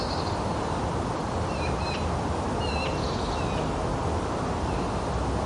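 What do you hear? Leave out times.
City garden ambience: a steady low hum of distant city noise, with wild birds giving many short chirps and, now and then, a harsher raspy call.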